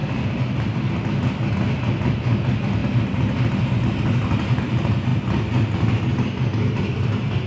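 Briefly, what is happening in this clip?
A 427 cubic-inch naturally aspirated LSX V8 in an OBS Chevrolet pickup, running at a steady engine speed on a chassis dyno with the rear wheels driving the rollers. It makes a loud, even drone that holds one pitch throughout.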